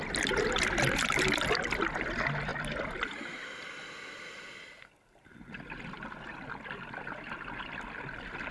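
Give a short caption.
Scuba diver breathing underwater through a regulator.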